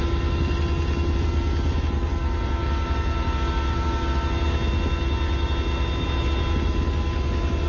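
Aircraft in flight heard from inside its cabin: a loud, steady, deep rumble with several steady whining tones above it.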